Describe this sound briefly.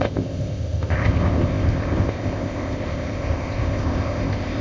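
Diesel engines of a JCB 3DX backhoe loader and an Eicher 380 tractor running steadily while the backhoe digs and loads soil into the tractor's trolley.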